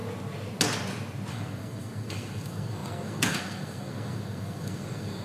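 Water dripping onto a hard surface: two sharp single drips, about half a second in and near three and a half seconds in, over a faint steady low hum.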